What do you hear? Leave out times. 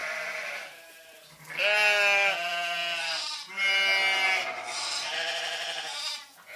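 Sheep bleating: a series of about five drawn-out, wavering bleats with short pauses between them.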